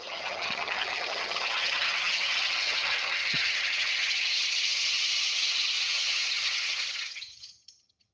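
Hot cooking oil in an aluminium kadai sizzling hard as toothpaste is squeezed into it, the water in the paste boiling off. The loud sizzle starts at once, holds steady for about seven seconds, then dies away, with one short knock near the middle.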